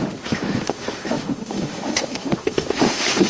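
Irregular splashing and knocks of water against an inflatable boat as a hooked fish is brought to the surface and thrashes into a landing net, getting louder near the end.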